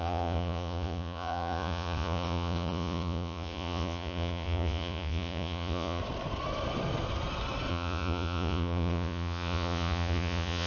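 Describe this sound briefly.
Electric dirt bike being ridden off-road: the motor's whine rising and falling with speed, over a steady rush of wind and tyre noise.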